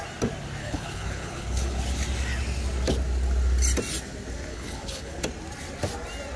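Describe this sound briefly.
Heavy curved knife chopping a Spanish mackerel (seer fish) into steaks, the blade knocking through the fish onto a wooden board in sharp strokes at irregular intervals.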